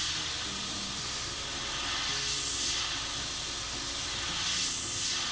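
Airbrush spraying paint: a steady hiss of air and atomised paint from the nozzle, swelling twice as the trigger is drawn further back.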